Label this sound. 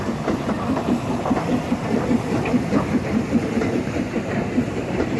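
steam locomotive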